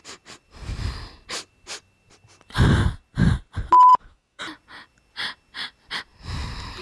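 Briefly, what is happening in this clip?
A young woman's breathy gasps in short, irregular bursts.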